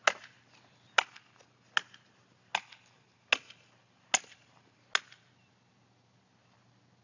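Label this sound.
sword cut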